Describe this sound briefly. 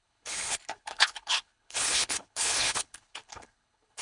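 Cordless drill running in repeated short bursts against plywood, a motor whine that starts and stops about a dozen times.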